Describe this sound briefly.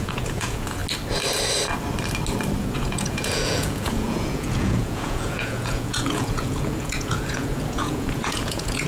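Close-up chewing and crunching of crisp fried small fish.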